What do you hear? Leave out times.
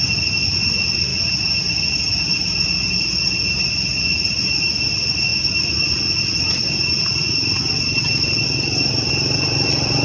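Steady, high-pitched drone of insects calling without a break.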